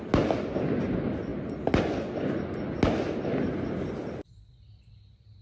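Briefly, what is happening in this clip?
Fireworks going off.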